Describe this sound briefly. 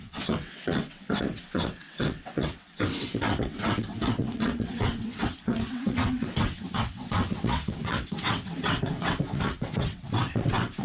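Scissors cutting through fiberglass cloth laid over foam core.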